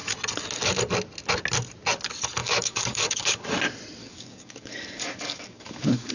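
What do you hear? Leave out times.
Folded sandpaper scrubbing the corroded metal battery contacts of a cassette recorder's battery compartment, in quick short scratching strokes, to clean off corrosion left by battery leakage.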